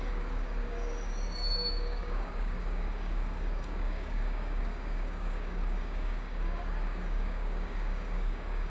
Zhongli City - Bus Terminus
in the Bus station hall, Sony PCM D50 + Soundman OKM II